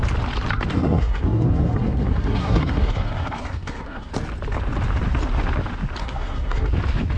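Canyon Strive CFR enduro mountain bike descending a rough trail: wind buffeting the camera's microphone with tyre rumble and frequent rattles and knocks from the bike over rocky ground. The noise eases briefly about halfway through, ending in a sharp knock.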